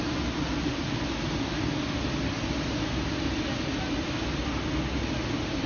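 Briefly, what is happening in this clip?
Textile stenter machine running: its drying fans and roller drives give a steady, even rushing noise with a low hum underneath.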